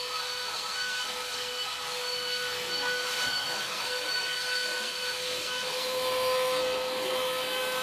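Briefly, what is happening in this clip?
Handheld cordless vacuum cleaner with a flat crevice nozzle, vacuuming a tent's fabric floor.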